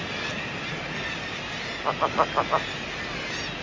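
Atlantic puffin calling: a quick run of about five short notes a couple of seconds in, over a steady background hiss.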